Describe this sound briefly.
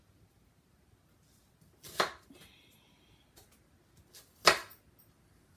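Dry onion skin being peeled off by hand, crackling and rustling in short scattered bursts, with a few sharp clicks and knocks.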